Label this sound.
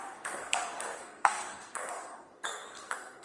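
table tennis ball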